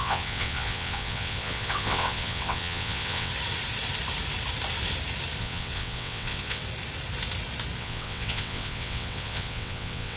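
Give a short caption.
Food sizzling in a frying pan while being stirred, a steady frying hiss with scattered clicks and scrapes of a utensil against the pan.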